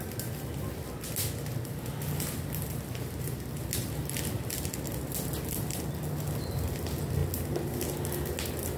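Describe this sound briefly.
Irregular crackles and snaps of dry twigs and leaves, scattered unevenly with a few sharper ones, over a steady low hum.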